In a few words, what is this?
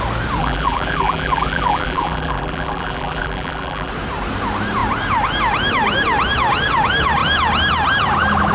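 siren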